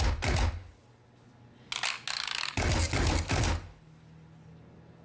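Rubber stamps and office equipment beaten as percussion: fast, rhythmic stamping and clicking, a short burst of noise, then another run of stamping, with a high ringing tone held twice. The beating stops about three and a half seconds in, leaving a low hum.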